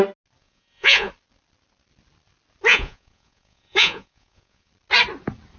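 A domestic cat making four short vocal sounds, one to two seconds apart.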